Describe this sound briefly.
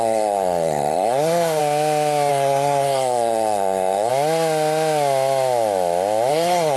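Two-stroke chainsaw mounted in a Norwood chainsaw mill, ripping lengthwise through a log, its engine pitch wavering up and down as it works through the cut.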